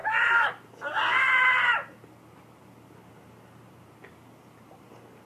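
A teenage boy's voice yelling 'ah' in drawn-out cries: one trailing off just after the start, then two more, the last about a second long, each dropping in pitch as it ends.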